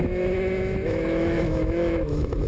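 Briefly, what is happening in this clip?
Volvo 240 rally car's engine at full throttle on a gravel stage, the revs repeatedly rising and falling through gear changes and corners.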